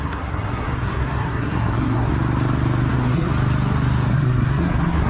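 A steady low engine or motor hum that grows louder about two seconds in and then holds even.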